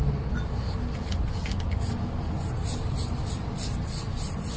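Paintbrush strokes on paper: soft, scratchy brushing now and then as paint is spread across the sheet, over a steady low hum.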